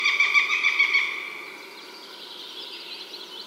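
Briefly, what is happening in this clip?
Northern goshawk giving its rapid kek-kek-kek call.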